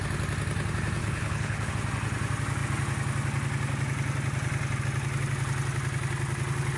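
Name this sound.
motorcycle engine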